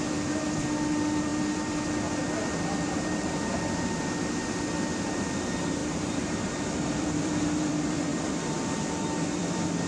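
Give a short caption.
Cable-haulage winch of a funicular running: the big steel cable drum and its open ring gear and pinion turn with a loud, steady machine din and a steady gear whine.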